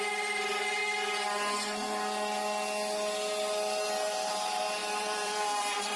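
CNC router running a cut in a wooden board: a steady motor whine made of several tones, shifting slightly in pitch a couple of times.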